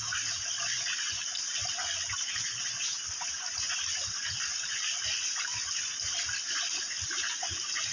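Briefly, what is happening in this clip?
Water dripping and trickling from a mossy rock overhang into a shallow pool: a steady splashing hiss made of many small drops, with occasional sharper plinks.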